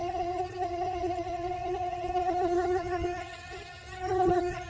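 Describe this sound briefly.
Mosquito wings whining.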